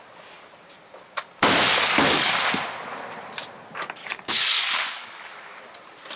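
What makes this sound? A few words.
rifle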